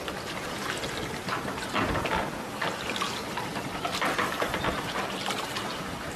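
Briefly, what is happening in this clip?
Canal water lapping and splashing against a boat.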